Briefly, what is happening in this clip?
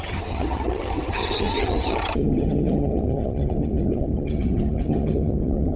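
Dolphins whistling and chirping over splashing water, with short rising and wavering whistles.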